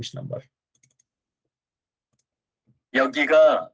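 Speech only: a man's voice for under a second, then about two seconds of dead silence, then another, higher-pitched voice.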